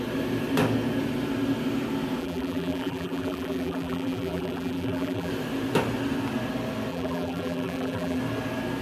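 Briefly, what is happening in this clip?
Steam shrink tunnel line running: a steady mechanical noise from the conveyor, the tunnel's exhaust fan and its steam zones.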